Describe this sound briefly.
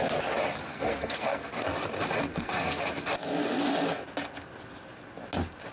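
A flat shoelace being pulled out through the eyelets of a white Nike sneaker: a run of short, uneven drags of the lace against the eyelets and the shoe's upper.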